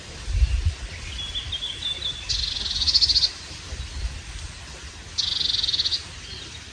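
Two short, high trills from a small animal, each under a second long and about three seconds apart, with fainter chirps between them. A low rumble about half a second in.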